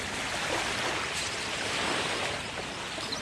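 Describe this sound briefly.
Small waves washing on a sandy beach.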